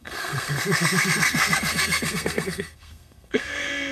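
A person laughing: a wheezy run of quick, breathy ha sounds, about six a second, lasting over two seconds, then a short hummed note near the end.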